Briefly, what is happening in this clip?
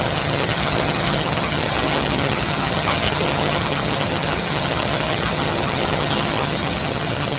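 Waterfall plunging into a rock pool: a steady rush of falling water.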